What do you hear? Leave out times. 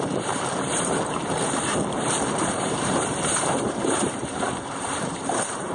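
Wind noise buffeting the microphone of a camera mounted on the mast of a Bauer 10 sailing dinghy under sail, over the wash of choppy water around the boat. The noise is steady, swelling and easing slightly with the gusts.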